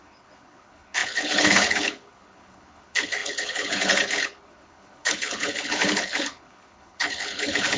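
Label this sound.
sewing machine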